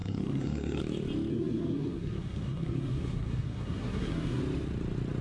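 Dirt bike engine running while being ridden, a steady rumble.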